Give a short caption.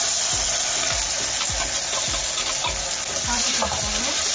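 Wet ground tomato and cashew paste hitting hot oil and fried onions in a metal kadai, sizzling loudly and steadily. A perforated steel ladle clinks and scrapes against the pan as the mixture is stirred.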